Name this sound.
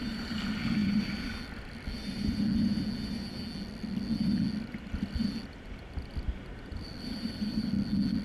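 fishing reel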